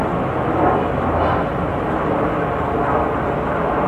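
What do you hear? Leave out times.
Jet engines of narrow-body airliners climbing out overhead after takeoff: a steady broad roar.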